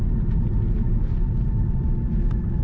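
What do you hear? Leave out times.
Airbus A330-300 cabin on its landing rollout: a steady, loud low rumble of the wheels and airframe on the runway.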